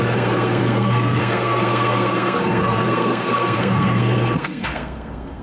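Drill press running with a steady hum and a thin constant whine as a brad-point bit drills a barrel-hinge hole into the wooden box. It stops abruptly about four and a half seconds in.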